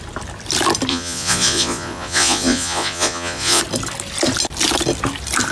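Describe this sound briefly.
Hands squishing and pressing clear, bubbly slime, making a quick stream of small wet pops and clicks as air pockets burst.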